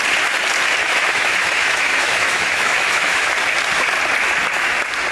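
Audience applauding: steady clapping from many hands that dies away at the very end.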